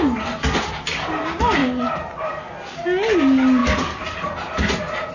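A woman's voice cooing in three drawn-out wordless calls, each rising and then sliding down to a held low note, with scattered knocks and handling noises.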